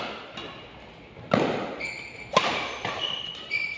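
Badminton rackets striking the shuttlecock in a fast doubles rally: four hard hits about a second apart, each echoing in the hall. Short high squeaks of court shoes sound between the later hits.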